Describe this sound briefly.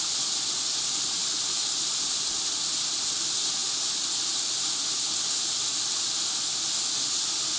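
Small creek waterfall spilling over rocks into a pool: a steady, even rush of water with a bright hiss.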